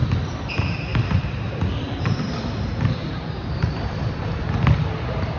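Basketball game in a gym: a ball bouncing on the court, with scattered sharp knocks and a few short high squeaks over a steady background murmur.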